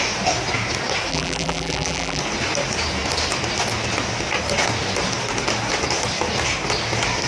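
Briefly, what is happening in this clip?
Small magnetic balls clicking together as fingers place and press them into a flat hexagonal sheet: many light, irregular clicks.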